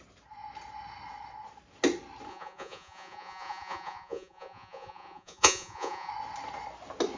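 Slow, heavy breathing through a gas mask, each breath drawn and pushed through the mask with a wheezy whistling tone. Two sharp clicks, about two and five and a half seconds in, the second the loudest sound, and a smaller one near the end, come from handling the kit pouch.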